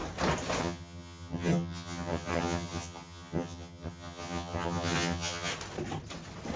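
Groceries being unpacked: a woven shopping bag rustling and milk cartons and packages knocking as they are set down on a kitchen counter, with one sharper knock about one and a half seconds in.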